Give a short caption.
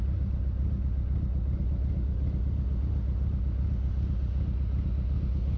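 1985 Harley-Davidson FXRT's V-twin engine idling steadily at a stop.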